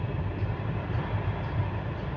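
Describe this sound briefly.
Steady low rumble of a ship's running engines, heard inside the bridge.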